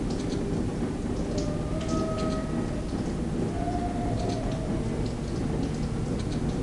Mountain blvd. Oakland - rain and alarm clock
listening to a rain and alarm clock
*** from Js office